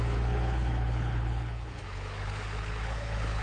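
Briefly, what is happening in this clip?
John Deere 4044R compact tractor's diesel engine running under load as it drags a box blade over snow and gravel, its pitch drifting up and down with throttle and speed.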